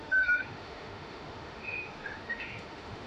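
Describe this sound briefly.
Many short bird chirps and whistled notes, one after another, over the steady rush of a shallow stony river.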